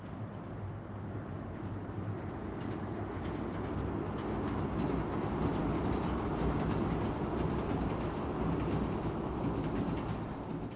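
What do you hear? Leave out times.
Kintetsu 16000 series limited express electric train, six cars long, passing over a steel girder bridge.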